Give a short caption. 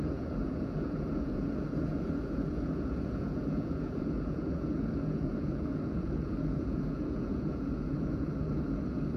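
Cosori electric glass kettle heating water.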